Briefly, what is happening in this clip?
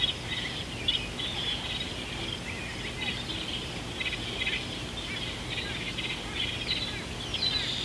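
A dense chorus of many birds calling: a continuous stream of short high chirps and quick whistled notes, with a faint steady low hum underneath.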